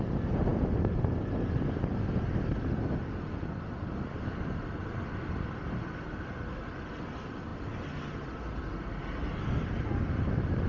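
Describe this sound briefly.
Continuous rumble and road noise of a moving vehicle in city traffic, heard from on board and rising and falling in level.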